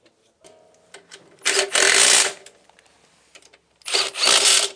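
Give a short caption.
Milwaukee Fuel cordless power tool running in three short bursts.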